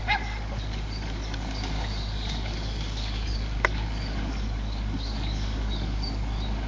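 A single carriage horse trotting over grass, its hoofbeats faint under a steady low rumble. Short high chirps come and go, and there is one sharp click about three and a half seconds in.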